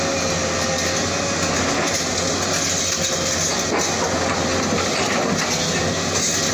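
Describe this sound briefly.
SANY SY210C excavator's diesel engine running steadily under working load, with scattered clanks and knocks as the bucket works among broken rock.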